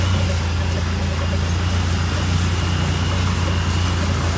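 Off-road vehicle engine running at a steady low drone while driving along a trail.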